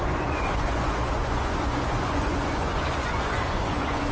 berlin: insulaner - the city, the country & me: in front of wilhelm-foerster-observatory
wind blows through trees, traffic noise in the distance
the city, the country & me: may 10, 2015
Berlin, Germany, May 2015